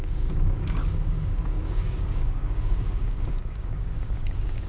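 Car engine running with a steady low rumble as the car sets off slowly, with a few light clicks near the end.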